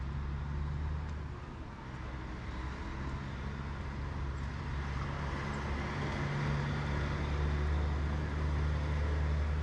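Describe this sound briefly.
Street traffic.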